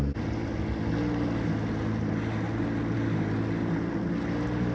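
Jet ski engine running steadily under way, with water rushing and splashing along the hull. The engine note changes abruptly a moment in.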